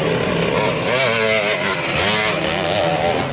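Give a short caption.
Small two-stroke Simson moped engines revving up and down as dirt bikes ride a motocross track, several engines overlapping.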